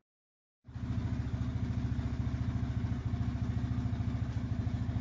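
Yamaha Raptor 350's single-cylinder four-stroke engine running steadily with an even, rapid beat, coming in abruptly about a second in after near silence.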